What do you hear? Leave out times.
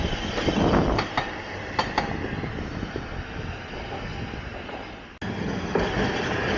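Hankai Tramway streetcars running past on street-level track, steel wheels rumbling loudly on the rails with a few sharp clicks. First a Mo701-type car, No. 704.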